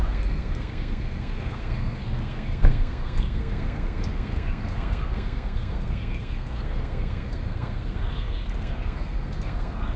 Square in front of the station, Rainy Day, Selling ice cream sounds, The traffic sounds, Binaural recordings, Zoom H4n+ Soundman OKM II